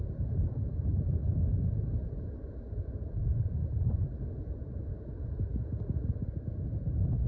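Loud, gusting low rumble of wind buffeting the microphone, swelling and easing every second or two.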